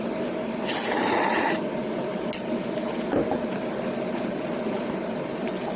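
A short, wet slurp of instant ramen noodles and broth, just under a second long, then a small click and a single sharp knock about two seconds later, over a faint steady hum.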